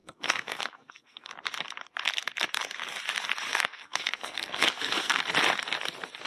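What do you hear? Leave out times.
A book parcel's wrapping being cut open with scissors and torn off a hardback, with dense, irregular crinkling and tearing throughout.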